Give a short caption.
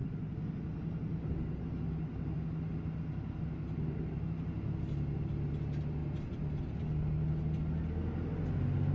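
Isuzu Erga Mio city bus (PDG-LR234J2) with its four-cylinder turbodiesel idling.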